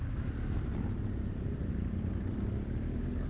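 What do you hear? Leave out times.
BMW R1200 GS Adventure's boxer twin engine running steadily in slow-moving traffic, its revs rising and falling a few times.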